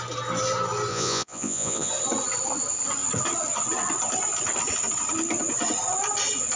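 A rabbit crunching dry pellets: a rapid run of short, crisp chewing clicks. A steady high-pitched whine runs behind it.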